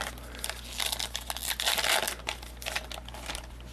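A trading-card pack's wrapper crinkling and tearing open, a second or so of rustling that is loudest about one and a half seconds in.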